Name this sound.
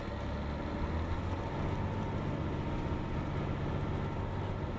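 bus engine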